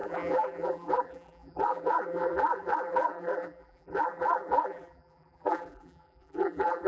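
Dogs barking and yelping in a series of bursts, each lasting up to about two seconds, with short pauses between them.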